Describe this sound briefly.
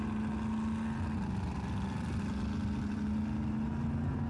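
Mud truck engine running at high revs, its pitch sagging and climbing back again and again as it works under load.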